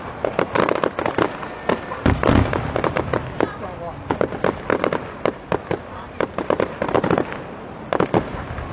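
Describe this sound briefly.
Fireworks going off: a fast, irregular run of sharp pops and crackles.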